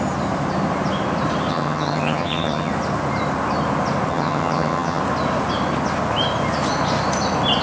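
A songbird singing a regular run of short high notes, about two a second, turning into a busier phrase near the end, over a steady low hum.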